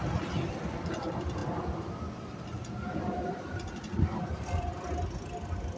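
Wind buffeting the microphone and road noise while riding a bicycle along a city street, a low uneven rumble with a few light clicks, the sharpest about four seconds in.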